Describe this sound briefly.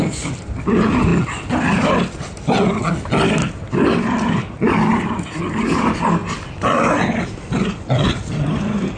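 Small dogs growling and barking at each other in rough play, a rapid run of short growls and yaps.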